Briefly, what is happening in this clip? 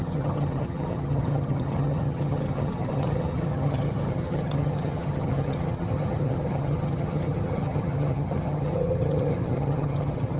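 Steady jet airliner noise, a dense low rumble with a rushing hiss, holding level throughout.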